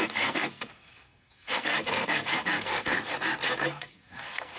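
A blade rasping against a bamboo stem in rapid back-and-forth strokes. It comes in two runs, with a pause of about a second after the first.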